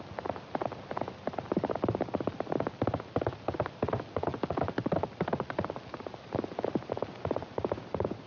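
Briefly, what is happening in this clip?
Galloping horses' hooves: a fast, irregular clatter of many hoofbeats from several horses at a run, with a few louder strikes.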